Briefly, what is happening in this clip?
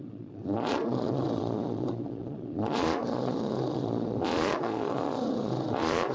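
2003 Mustang SVT Cobra's Whipple-supercharged 4.6-litre DOHC V8 idling and being free-revved through long-tube headers, an X-pipe and a Borla Stinger cat-back exhaust.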